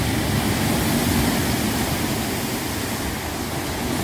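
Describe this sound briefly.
Storm surf on the Black Sea breaking and washing up onto the seafront.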